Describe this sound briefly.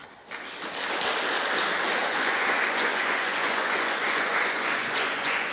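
Audience applauding: a few scattered claps.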